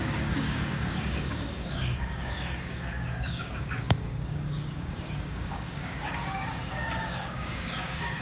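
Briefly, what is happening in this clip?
Backyard dawn chorus.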